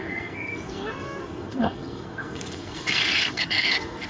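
Domestic cat giving a short meow about a second in. Near the end, loud close rustling as something brushes the microphone.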